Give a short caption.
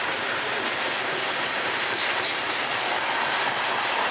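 Loaded coal train's hopper cars rolling steadily past, their steel wheels clacking over the rail joints.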